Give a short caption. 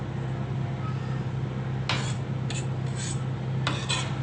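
A kitchen knife tapping and scraping against the tabletop as it gathers finely chopped onion and green chilli.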